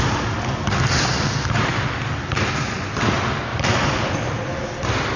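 Basketball game sounds in a gym: a ball bouncing on the hardwood court over steady, indistinct background noise, with a few short sharp knocks.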